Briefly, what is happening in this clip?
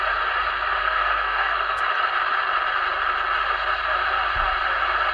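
Steady loud hiss of interference from a CB radio's speaker, the channel swamped by electrical noise, which the owner puts down to a nearby car that has just started up.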